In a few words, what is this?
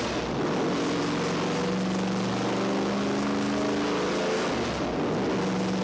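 car engine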